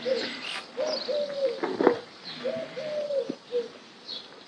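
A dove cooing, repeating short phrases of low, arched hooting notes, with small birds chirping high above it.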